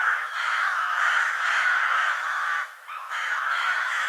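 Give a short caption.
A flock of crows cawing, many overlapping calls forming a continuous din.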